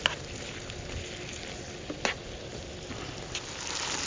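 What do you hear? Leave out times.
Steak cubes and onions sizzling in a hot skillet as they are stirred.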